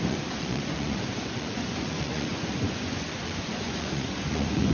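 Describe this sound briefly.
Distant thunder rumbling over steady rain.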